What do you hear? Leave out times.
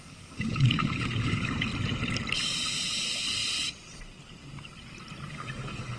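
Scuba regulator breathing heard underwater: a short hiss on each inhale through the demand valve.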